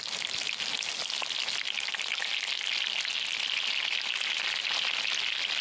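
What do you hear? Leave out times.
Wood fire crackling softly.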